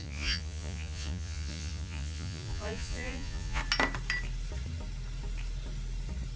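Pot of soup boiling steadily, a continuous bubbling hiss over a low hum, with a few sharp clicks against the pot near the start and again about three and a half seconds in.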